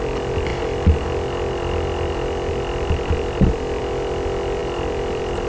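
Steady background hum made of several held pitches, broken by two soft thumps, one about a second in and one a little past the middle.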